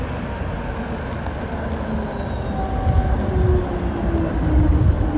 Soundscapes > Urban
A tram passing the recorder in a roundabout. The sound of the tram breaking can be heard. Recorded on a Samsung Galaxy A54 5G. The recording was made during a windy and rainy afternoon in Tampere.